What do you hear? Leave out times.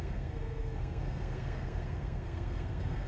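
International ProStar semi-truck's diesel engine running at low revs while the tractor-trailer is backed slowly up to a loading dock.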